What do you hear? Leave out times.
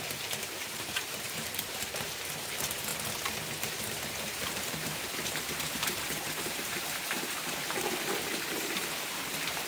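Steady rain falling.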